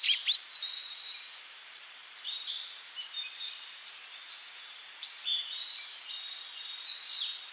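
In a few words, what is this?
bird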